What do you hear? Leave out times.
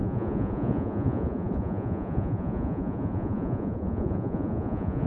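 Wind buffeting the microphone of a bike-mounted camera on a moving recumbent bicycle: a steady, low rushing noise.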